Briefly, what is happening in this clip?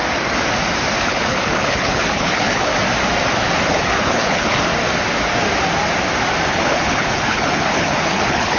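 FlowRider surf simulator's pumped sheet of water rushing up the ride surface: a loud, steady rush of water that never lets up.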